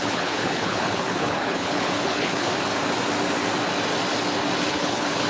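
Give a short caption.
Steady rushing hiss of a fire hose stream spraying water against a burning building, with a faint steady hum beneath it.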